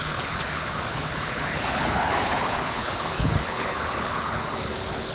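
Fig leaves rustling as a hand reaches among them and picks a ripe fig, over a steady outdoor background hiss. A single soft knock about three and a half seconds in.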